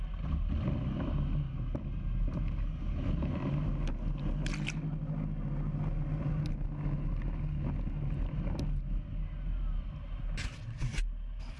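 Off-road vehicle engine running steadily under throttle on a rough dirt trail, with sharp knocks and scrapes scattered through. Near the end the engine drops off suddenly, then builds up again.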